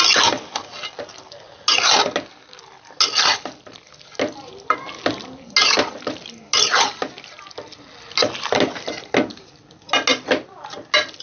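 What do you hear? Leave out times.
Metal spatula scraping and stirring marinated chicken pieces around a wok, in a dozen or so short, irregular strokes with quiet gaps between.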